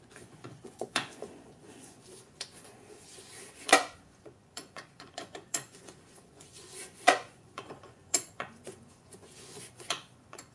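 Scattered metallic clicks and clinks of a hand wrench working a nut onto a golf-cart battery terminal bolt to tighten the cable down, with a few sharper clanks about four and seven seconds in.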